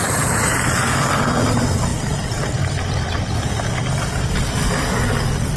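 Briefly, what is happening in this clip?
Wind rumbling on the microphone.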